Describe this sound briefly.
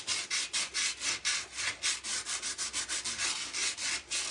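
Sandpaper worked by hand inside the steel upper control-arm bushing bore of a Ford 8.8 rear axle housing, cleaning it out after the old bushing was cut out. It goes in quick, even back-and-forth scraping strokes.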